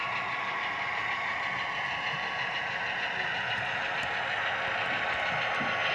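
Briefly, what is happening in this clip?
Model railroad diesel locomotive running slowly along the layout.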